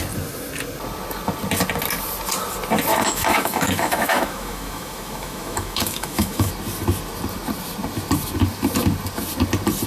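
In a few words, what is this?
hand tools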